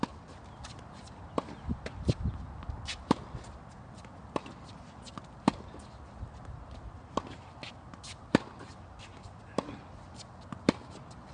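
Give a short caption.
Tennis ball struck back and forth with rackets and bouncing on the court.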